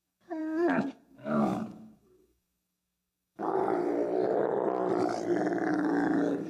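Camel calling: two short calls about half a second in, then one long, rough bellow lasting over three seconds that fades away near the end.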